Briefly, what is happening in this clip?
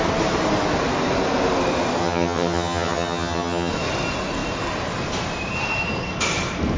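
R68 subway train pulling into an underground station and slowing to a stop.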